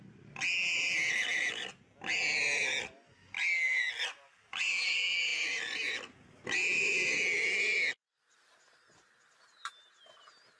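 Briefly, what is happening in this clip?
Warthog screaming in distress while lionesses feed on it: a run of about six loud, high-pitched squeals with short gaps.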